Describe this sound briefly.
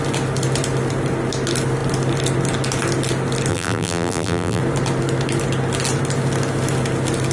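A chocolate bar's wrapper being peeled open by hands in plastic gloves: irregular crinkling and crackling of the wrapper and gloves.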